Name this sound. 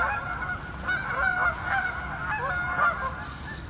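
goose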